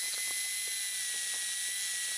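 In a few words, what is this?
scroll saw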